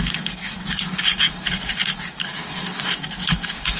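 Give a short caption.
Small metal clicks and scratches of a steel O-ring pick working O-rings in the grooves of a hydraulic camper jack's cylinder part.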